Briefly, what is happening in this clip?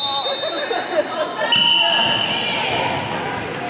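Volleyball rally in a gym: the ball thudding off players' arms and hands, short high-pitched sneaker squeaks on the hardwood floor, and players and spectators calling out and shouting, all echoing in the hall.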